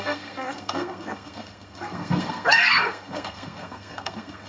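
Eleven-day-old puppies squeaking and whimpering as they crawl over one another, with one puppy letting out a loud, high, wavering cry a little before halfway through.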